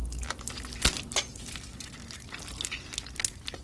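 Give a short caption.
Close-miked eating of spicy chicken: repeated bites, crunches and wet chewing with smacking clicks.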